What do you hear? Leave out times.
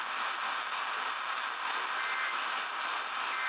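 Eton Elite Traveler portable radio tuned to AM 810, its speaker giving steady static hiss, with faint whistling tones that come and go.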